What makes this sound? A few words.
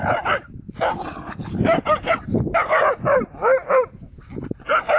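dog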